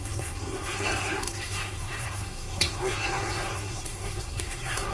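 A cat meowing twice, each drawn-out call rising and then falling in pitch, with a single sharp clink between the calls, over a steady low hum.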